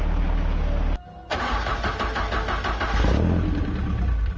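Off-road vehicle engines running: first a Jeep's engine as it drives through mud, then, after a brief drop-out about half a second in, an exposed buggy engine running close up, busy and uneven at first and then settling to a steady run.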